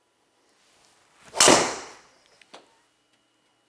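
A driver striking a golf ball off a tee, hit into an indoor simulator screen: one sharp, loud crack about one and a half seconds in that dies away over about half a second. A faint click follows about a second later.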